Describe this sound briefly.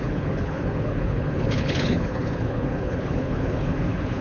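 Steady running rumble of a moving tram, heard from inside the car, with a few sharp clacks.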